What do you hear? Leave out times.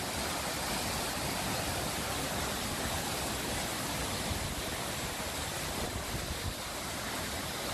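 Tortum Waterfall pouring over a rock face: a steady rush of falling water.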